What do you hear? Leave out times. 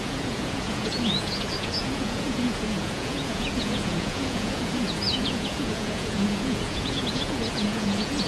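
Small birds chirping in short, scattered calls over a steady background hiss of nature ambience.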